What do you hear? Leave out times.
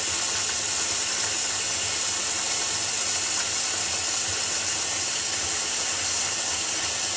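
Steady, even hiss with a faint low hum underneath, unchanging throughout, with no distinct knocks or clicks.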